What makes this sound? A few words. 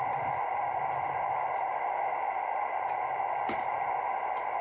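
radio static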